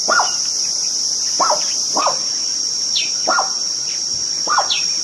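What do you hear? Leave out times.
Steady high-pitched chirring of night insects such as crickets.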